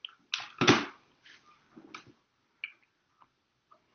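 Acrylic stamp block and inked photopolymer stamp handled at the desk: a few light clicks and taps, the loudest about a second in, then fainter ones.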